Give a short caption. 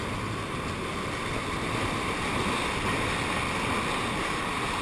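Whitewater rushing and churning around a kayak surfing a river hole, a steady roar that builds slowly. A few brief knocks stand out over it.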